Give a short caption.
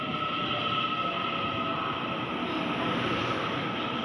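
Taiwan Railway TEMU2000 Puyuma tilting electric multiple unit running through a station at speed: a continuous loud rumble of wheels on rail as the cars stream past, with a steady high-pitched tone held over it.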